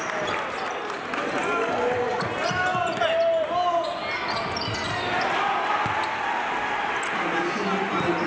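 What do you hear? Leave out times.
Live game sound in a gym: a basketball bouncing on the hardwood and sneakers squeaking as players run, over constant crowd voices and shouting in the hall.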